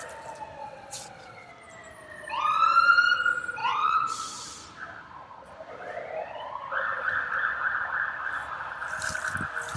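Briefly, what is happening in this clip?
Fire engine sirens sounding.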